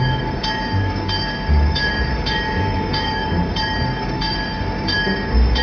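A vehicle running, most like a train: a steady hum with a constant whine and a regular clack about one and a half times a second.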